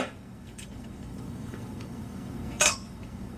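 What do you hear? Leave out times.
Silicone spatula scraping sticky fish-and-tofu paste out of a plastic food processor bowl into a stainless steel mixing bowl, with a few knocks and clinks against the bowls.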